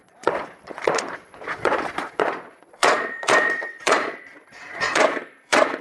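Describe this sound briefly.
Semi-automatic pistol fired rapidly in a string of shots, many in quick pairs with short pauses between groups, with the ringing clang of steel targets being hit.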